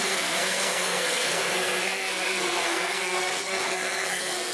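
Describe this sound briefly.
A pack of racing motorcycles at high revs, many engines running together. Their pitches weave up and down as the riders shift and pass.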